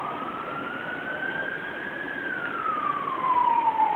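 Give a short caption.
A faint siren wailing in long, slow sweeps.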